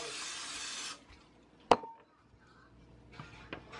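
Aerosol cooking spray hissing steadily for about a second, then cut off. A single sharp knock follows about two seconds in, with a few lighter kitchenware knocks near the end.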